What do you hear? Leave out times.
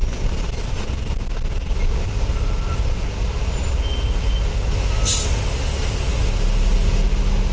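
Volvo B10TL double-decker bus's Volvo D10A285 diesel engine running under way, heard from on board as a loud low rumble.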